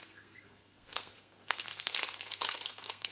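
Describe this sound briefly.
Small clear plastic packet crinkling as it is handled and worked open by hand to take out soft lure skirts, in irregular spells with two short pauses.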